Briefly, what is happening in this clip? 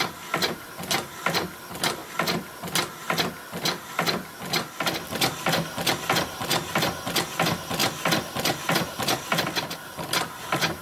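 Fischertechnik model Grasshopper half-beam engine running on compressed air.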